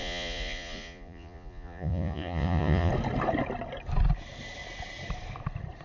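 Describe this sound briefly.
Scuba diver breathing through a regulator underwater.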